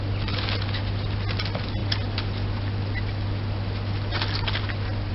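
European hedgehog moving over dry leaves: scattered light rustles and crackles in small clusters, a few seconds apart, over a steady low hum.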